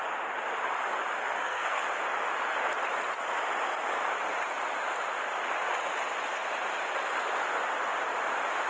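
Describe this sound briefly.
Steady wash of sea surf on a rocky shore, mixed with wind.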